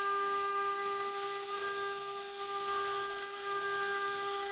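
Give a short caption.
CNC router spindle cutting and engraving a pattern into a board. It gives a steady, unbroken whine with overtones over a hiss of cutting.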